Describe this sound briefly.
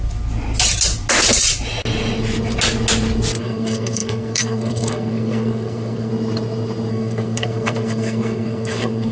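Small metal clinks and light taps of hand tools, a feeler gauge and a wrench, on a Sheldon lathe's cross-slide screw fittings while the screw gap is being set.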